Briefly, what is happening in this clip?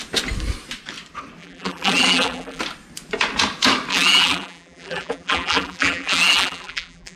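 A cordless drill run in short bursts, several times, driving screws out of the casing of a Honda Insight hybrid battery pack being taken apart, with clunks and rattles of plastic and metal parts being handled in between.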